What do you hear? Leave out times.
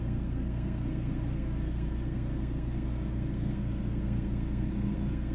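GAST air compressor's 115-volt AC motor and pump running, compressing air into the tank: a steady hum with an even, rapid pulse from the pump.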